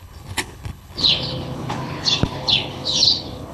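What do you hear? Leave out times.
Small birds chirping.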